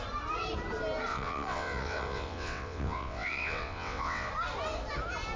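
A crowd of schoolchildren at play: many overlapping children's voices calling and shouting at once, with one high squeal about halfway through.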